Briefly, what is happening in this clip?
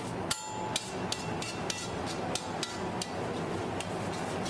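A long metal spatula-knife clacking and scraping on a flat iron griddle as egg mixture is spread.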